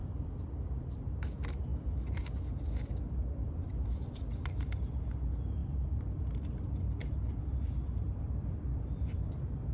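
Small scattered plastic clicks and scrapes as the red plastic cover on the car battery's positive terminal is handled, over a steady low rumble.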